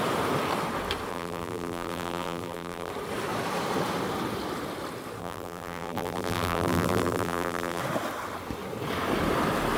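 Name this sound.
ocean waves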